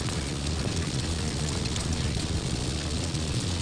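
Steady outdoor hiss picked up by a field microphone while sleet and freezing rain fall.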